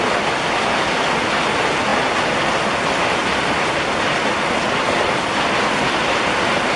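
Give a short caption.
Heavy rain falling steadily through pine trees, an even, dense hiss.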